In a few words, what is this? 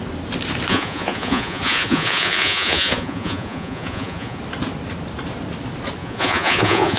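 snack wrapper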